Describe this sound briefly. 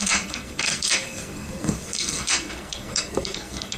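Scattered, irregular light clicks and taps of fingers pressing tape and a thin circuit-board strip onto the plastic frame of an LED TV panel.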